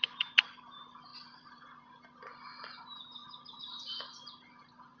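A quick run of sharp clicks, about five a second, that stops half a second in, then faint bird chirps and a short whistle over a steady low hum.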